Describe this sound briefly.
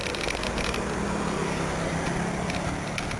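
Bicycle riding noise picked up by a handlebar-mounted camera: wind rushing on the microphone and the mount rattling over the road surface.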